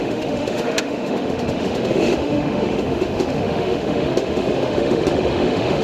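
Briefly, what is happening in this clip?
Dirt bike engine running as it is ridden along a rough forest trail, with a few sharp knocks from the bike over the ground.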